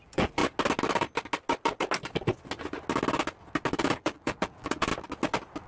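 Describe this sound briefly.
Pliers clicking, scraping and knocking against the steel pan of a ride-on mower seat as the old cover is pried off its edge.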